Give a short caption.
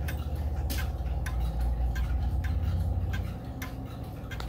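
Steady ticking of a Howard Miller Jennison triple-chime wall clock's pendulum movement over a low background rumble.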